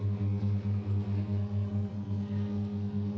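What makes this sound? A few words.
double bass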